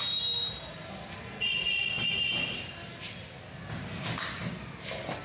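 Plastic-packed plumbing fittings handled and set down, with scattered clicks and knocks. A short high tone sounds just after the start, and a longer, lower tone with an unknown source follows about a second and a half later.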